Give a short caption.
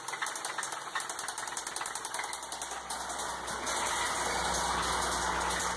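2002 Ford Taurus 3.0 L 24-valve DOHC V6 running with a loud, rapid rapping knock, the sign of a bad engine; the noise seems to come from the top end of the rear bank, nearest the firewall.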